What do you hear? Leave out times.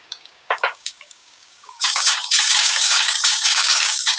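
A few light ticks as salt is tipped from a spoon into the pan.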